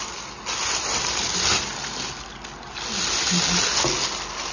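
A thin plastic bag crinkling and rustling as a hand handles it and twists it shut around a batch of chocolate muffins, with a couple of sharper crackles.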